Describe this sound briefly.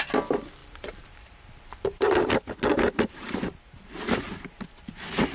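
Plastic lid being handled and fitted onto a plastic drum: irregular knocks and scrapes.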